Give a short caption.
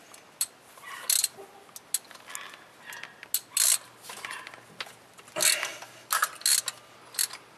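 Socket ratchet wrench clicking in short, irregular runs as it is worked back and forth, with sharp metallic clicks and taps of the tool against engine parts.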